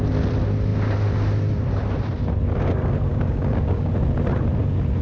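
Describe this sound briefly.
Motorcycle engine running at a steady cruising speed, with heavy wind rush buffeting the microphone.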